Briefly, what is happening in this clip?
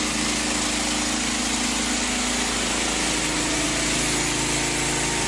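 Norwood LumberMate LM30 portable bandsaw mill's gasoline engine running steadily.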